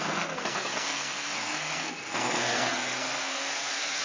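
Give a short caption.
Diesel truck engines running and revving loudly.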